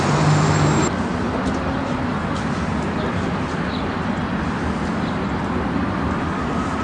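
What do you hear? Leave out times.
Steady outdoor street noise with vehicle engines running. It changes abruptly with each cut in the footage.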